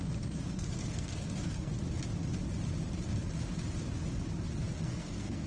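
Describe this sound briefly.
Cabin noise inside a 2016 Audi Q5 3.0 TDI cruising at about 44 mph in heavy rain: a steady low rumble from the road and drivetrain with the hiss of rain and tyres on the wet road. A few faint ticks stand out here and there.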